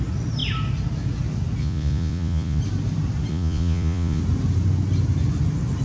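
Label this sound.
bird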